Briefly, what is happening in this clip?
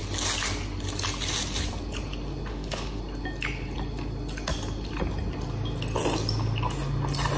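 A person eating noodles with chopsticks close to the microphone: chewing and biting, with many small wet clicks and smacks.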